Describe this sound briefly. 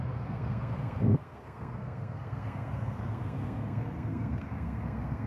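Steady outdoor city background noise with a low rumble, like distant street traffic.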